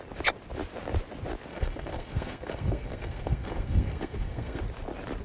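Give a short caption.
A horse's hooves beating on a soft dirt arena.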